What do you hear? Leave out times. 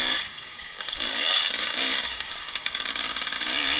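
Dirt bike engine heard from a helmet-mounted camera while riding a dirt track, its revs rising and falling with the throttle.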